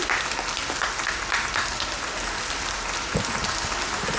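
Applause with a few sharp hand claps, tapering off within the first two seconds after a last 'woo' cheer. Then a quiet room, broken by a soft low thump about three and a half seconds in.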